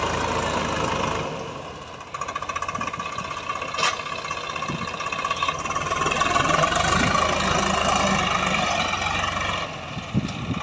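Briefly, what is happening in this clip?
Swaraj 855 FE tractor's three-cylinder diesel engine running under load while driving a PTO-powered rotary tiller through the soil.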